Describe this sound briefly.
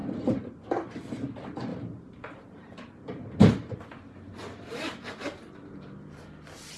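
Handling noises as things are moved about at a TV cabinet: scattered knocks and rubbing.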